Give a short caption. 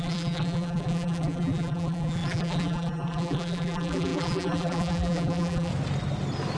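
Steady low drone of the passing general cargo ship Wilson Sky's engine.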